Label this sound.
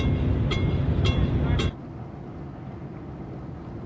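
ship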